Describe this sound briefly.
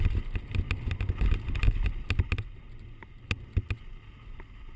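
Downhill mountain bike running fast over a rough dirt trail: wind buffeting the microphone as a heavy low rumble, with constant rattling and sharp clicks from the bike over bumps.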